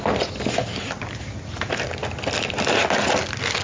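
Plastic bag wrapped around a handheld radio crinkling as the radio is lifted out of its cardboard box, with small taps and scrapes of the packaging; the crinkling gets busier toward the end.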